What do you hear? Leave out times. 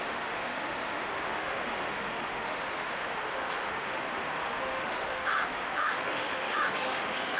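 Crows cawing in two runs of about four caws each, over a steady background hiss, with faint high chirps.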